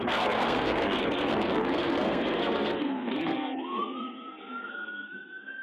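Loud, rough rushing noise for about three seconds, then a siren starts about three and a half seconds in, gliding up into a slow, drawn-out wail.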